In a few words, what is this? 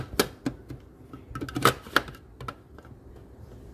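juicer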